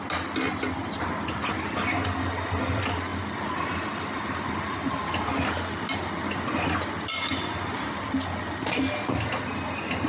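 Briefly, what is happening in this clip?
A tire being worked off a 1997 Acura NSX front wheel on a tire changer: scattered knocks and clicks of rubber, tools and metal against the rim.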